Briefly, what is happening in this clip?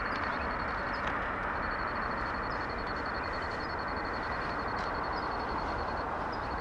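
Steady hum of distant road traffic.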